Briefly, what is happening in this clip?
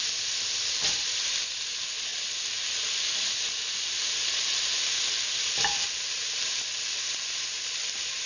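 Onions, garlic and tomato sizzling in hot oil in a stainless steel pan, with a spatula stirring and scraping against the metal in short clicks.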